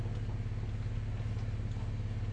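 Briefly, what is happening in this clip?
Pickup truck engine idling with a steady, even hum.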